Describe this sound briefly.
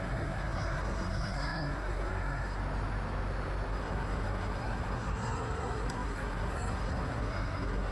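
Busy city street traffic: motor vehicles running and passing, with a steady low engine hum.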